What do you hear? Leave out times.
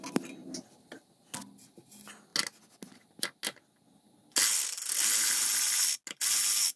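Cordless electric ratchet spinning out the bolts of the drive shaft's centre-bearing brace.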